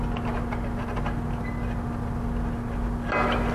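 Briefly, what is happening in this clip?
Short clicks and knocks of server parts being handled as the power supply backplane is unclipped and lifted out of an HP ProLiant DL380p Gen8 chassis.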